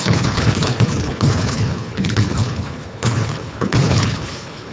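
Basketball bouncing on a hardwood gym floor, about six uneven thumps, each echoing briefly in the large hall.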